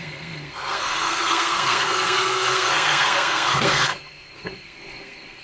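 Cordless drill/driver driving a screw through a metal hinge into a wooden board, the motor whirring steadily for about three seconds and cutting off just after a sharp knock. A few light clicks follow.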